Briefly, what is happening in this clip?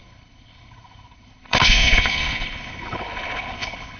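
A spear-gun shot at a gourami in the lake.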